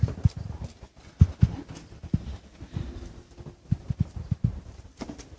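Irregular soft knocks and thumps, with a brief faint held note about three seconds in.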